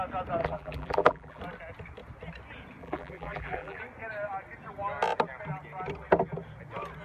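Indistinct chatter of several people's voices, broken by a handful of sharp knocks or clicks: one at the very start, one just under one and a half seconds in, and two more around five and a half and six and a half seconds in.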